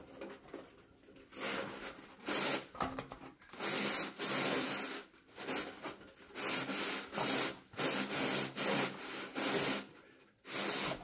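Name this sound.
chimney brush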